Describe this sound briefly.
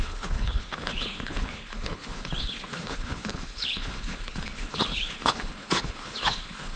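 Footsteps of a hiker walking at a steady pace on a dirt forest trail: boots thudding and scuffing on the soil.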